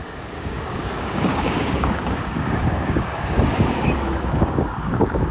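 Wind buffeting the microphone of a camera riding along on a moving bicycle. It makes an uneven low rumble in gusts, building from about half a second in and easing near the end.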